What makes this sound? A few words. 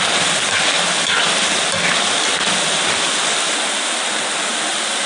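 deep frying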